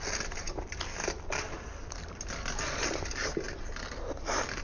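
Close-up eating noises of a person chewing a mouthful of noodles, with many small irregular clicks and crackles.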